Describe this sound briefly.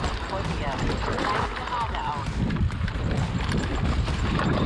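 Hardtail mountain bike riding a rough forest trail: tyres running over dry leaves and dirt, with the bike rattling and knocking irregularly over roots and bumps.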